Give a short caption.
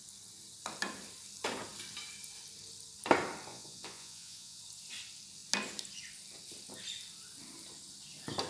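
Gulab jamun balls deep-frying in oil on a low flame in a non-stick wok: a steady, faint sizzle. Scattered sharp clicks and taps come from the wooden spatula turning the balls against the pan.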